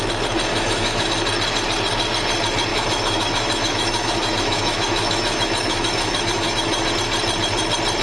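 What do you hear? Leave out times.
Atlas metal lathe running steadily while taking light cuts on a small brass rod.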